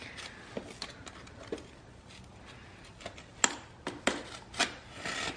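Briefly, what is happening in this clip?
Utility knife cutting cardboard: scattered scrapes and sharp clicks.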